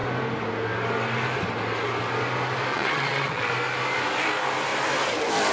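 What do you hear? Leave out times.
Ford GT GT1 race car's 5.5-litre V8 accelerating hard, its pitch climbing and dropping back again and again through the gear changes.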